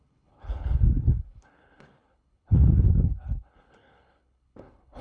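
A man breathing out heavily twice, each breath about a second long and about two seconds apart, with a short voiced catch near the end.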